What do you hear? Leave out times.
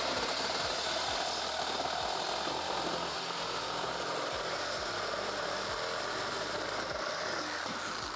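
Corded Makita reciprocating saw cutting through thin galvanized spiral-seam steel duct clamped in a vise, a steady loud rasping buzz.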